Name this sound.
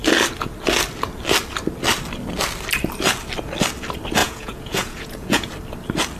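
kissing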